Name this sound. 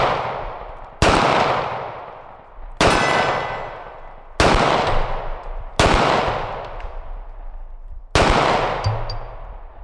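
pistol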